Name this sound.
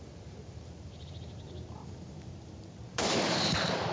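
rifle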